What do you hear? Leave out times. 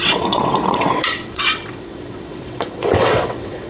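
Handling noises.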